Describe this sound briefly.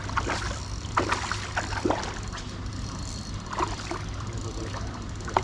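Irregular water splashes and sloshing at the edge of the trout pond over a steady low rumble.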